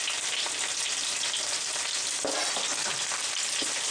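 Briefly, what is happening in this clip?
Vegetables sizzling in hot oil in a frying pan, the sizzle growing louder as chopped bell pepper and celery are scraped in off a cutting board with a knife.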